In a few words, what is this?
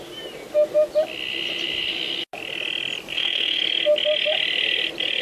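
hoopoe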